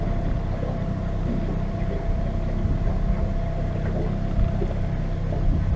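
Outboard motor running steadily at low trolling speed, a constant low hum with a faint steady whine above it.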